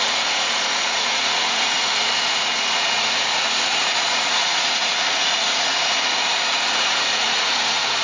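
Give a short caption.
Work Sharp Ken Onion Edition electric belt sharpener running steadily, its abrasive belt grinding steel off a bushcraft knife's edge as the blade is worked against it. The grinding removes a lot of metal to bring the convex bevel down to the apex.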